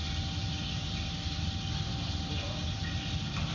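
Steady low rumble of running machinery, with a faint whine held on one pitch.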